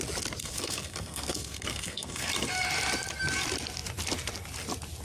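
A rooster crowing once, a drawn-out call that steps down in pitch, about two and a half seconds in, over the crunch of footsteps on a dirt lane.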